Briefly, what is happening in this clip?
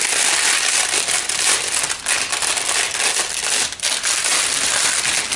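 Clear plastic wrapping crinkling and rustling in quick, irregular bursts as a rolled diamond painting kit is handled and unwrapped by hand.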